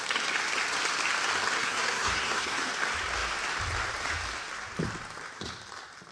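Small audience applauding, starting at once and dying away over the last few seconds.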